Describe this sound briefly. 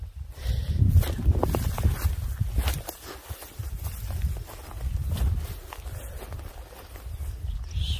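Low wind rumble on the microphone, rising and falling in gusts, with scattered light clicks and rustles of footsteps through brush.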